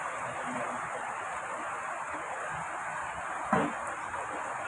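Heavy rain pouring down steadily, a dense, even hiss, with one brief thud about three and a half seconds in.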